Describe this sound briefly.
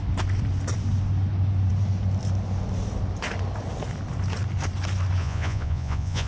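Footsteps walking on an asphalt driveway coated with a thin layer of melting ice, each step a short crunch at an uneven pace.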